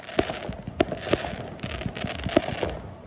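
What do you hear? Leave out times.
Consumer aerial fireworks launched from the ground.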